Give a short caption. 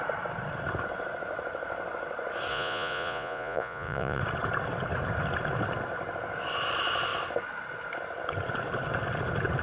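A scuba diver breathing through a regulator underwater.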